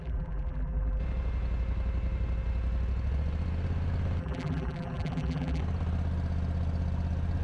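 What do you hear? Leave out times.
Argo Aurora 8x8 amphibious ATV's engine running steadily as the half-tracked machine drives, its pitch shifting a little with the revs.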